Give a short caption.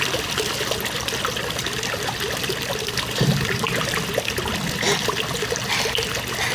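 Water from a small decorative waterfall pouring and trickling into a pond, splashing where a hand is held in the falling stream.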